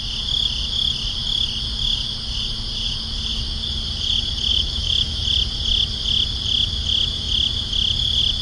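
Crickets chirping in steady, even pulses, a little over two a second, over a low rumble. It begins and cuts off abruptly.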